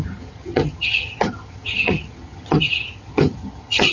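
Footsteps climbing wooden stairs: evenly paced knocks of shoes on the treads, about three steps every two seconds.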